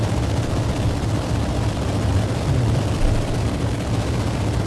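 Waco YMF biplane's Jacobs seven-cylinder radial engine running steadily in flight, a constant low drone under an even rush of air noise.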